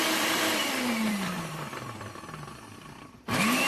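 Proctor Silex blender motor running on a jar of lemon chunks, then switched off and winding down with falling pitch; about half a second before the end it is switched back on and spins up with a rising whine. The blender is failing to chop up the lemon, which the owner puts down to its no longer chopping anything after a year.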